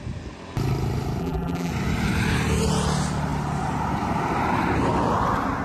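Road vehicles passing close by: a steady engine hum with a tyre and air whoosh, one pass sweeping down in pitch about one and a half to two and a half seconds in and another wash of sound about four and a half seconds in.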